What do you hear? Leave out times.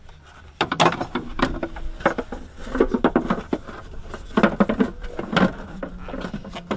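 Plastic CVT clutch cover of a Can-Am X3 being worked by hand into place over the clutches: an irregular run of knocks, clicks and plastic scraping.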